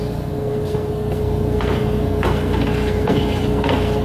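A rod stirring premixed coolant in a plastic bucket, knocking against the bucket about five times, roughly every half second, from about two seconds in, over a steady hum.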